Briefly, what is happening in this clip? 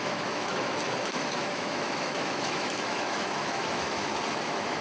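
Steady mechanical noise of a forge shop's furnaces and machinery.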